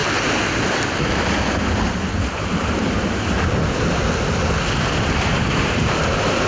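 Surf breaking and washing onto a pebble beach in rough sea, with wind buffeting the microphone.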